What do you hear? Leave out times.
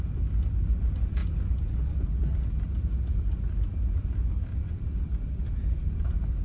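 Steady low rumble inside an Airbus A380 cabin while the aircraft taxis after landing: engines at low power and the rolling of the landing gear heard through the fuselage.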